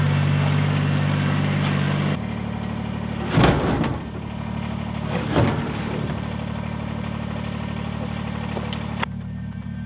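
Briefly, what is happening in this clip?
Compact tractor's diesel engine running steadily as it works its front loader, with several sharp clanks and knocks.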